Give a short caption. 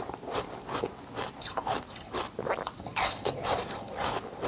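Ice being bitten and crunched between the teeth close to the microphone, with chewing: a steady run of sharp, irregular cracks and crunches.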